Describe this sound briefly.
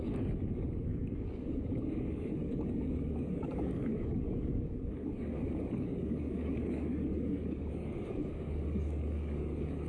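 A fishing kayak's motor running steadily, a low hum that swells and fades, with wind buffeting the camera microphone.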